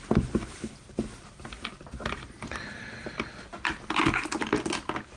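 Irregular small clicks, knocks and crinkling of small parts and material being handled during hand assembly work.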